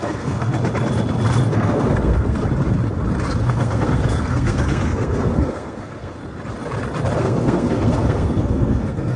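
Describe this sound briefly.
Cambodian bamboo train (lorry) riding along the rails: its small engine running steadily, mixed with the rumble of the wheels on the track.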